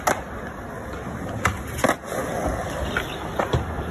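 Skateboard wheels rolling on smooth concrete, with several sharp clacks of the board, the loudest about two seconds in.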